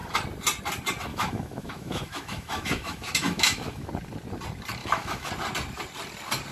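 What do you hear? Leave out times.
Aviation tin snips cutting thin metal ridge roll.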